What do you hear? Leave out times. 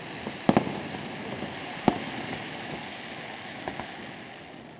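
Fireworks shells bursting: a dozen or so sharp bangs at irregular intervals over a steady background noise.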